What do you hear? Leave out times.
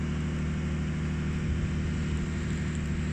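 Boat engine running at a steady speed, a constant low drone with the rush of water and wind over it.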